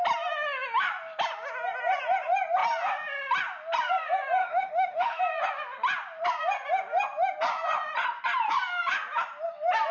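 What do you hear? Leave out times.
A Cairn terrier and a Jack Russell terrier howling, their homecoming greeting.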